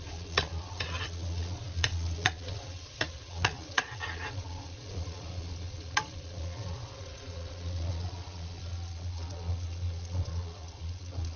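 Sliced garlic frying in butter in a stainless steel pot, sizzling steadily, while a metal spoon stirs it with sharp clinks against the pot, most of them in the first half. A steady low hum runs underneath.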